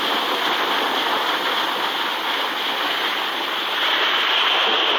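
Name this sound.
ocean surf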